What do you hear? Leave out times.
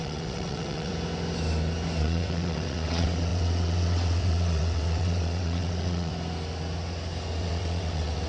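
Bobcat S220 skid-steer loader's diesel engine running steadily as the machine is driven and its loader arms are worked, the engine getting louder for a few stretches. A handful of sharp knocks come through along the way.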